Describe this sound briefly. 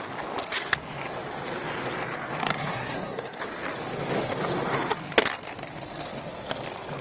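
Skateboard wheels rolling on pavement, broken several times by sharp clacks of the board popping and landing, and cutting out abruptly a few times.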